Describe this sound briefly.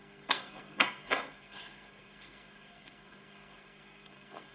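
Light clicks and taps of hard plastic craft tools, a stamp positioning tool and a clear acrylic stamp block, being handled and set down on a tabletop.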